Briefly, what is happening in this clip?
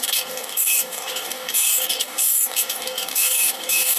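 Quick clicks, rattles and scrapes of metal and plastic TV panel parts being handled and taken apart, over a steady faint hum.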